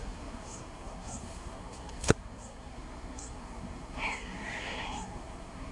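A long-haired black-and-white cat gives a short meow a little past halfway, lasting about a second. A sharp click comes a couple of seconds earlier and is the loudest sound, and faint, short, high chirps recur now and then.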